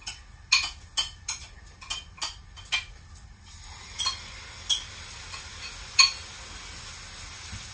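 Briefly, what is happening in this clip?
Kitchen dishes and utensils clinking and knocking as food is handled.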